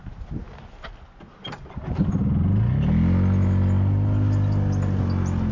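Golf cart engine starting up about two seconds in, its pitch rising as the cart pulls away, then running at a steady low drone. A few light knocks and rattles come before it.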